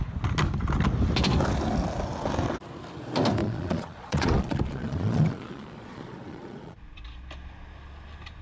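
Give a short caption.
Skateboard wheels rolling over concrete, with many sharp clacks from tail pops, board slaps and landings.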